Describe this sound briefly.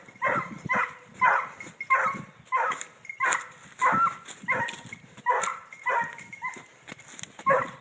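A leashed scent hound giving tongue as it works the trail of a sounder of wild boar.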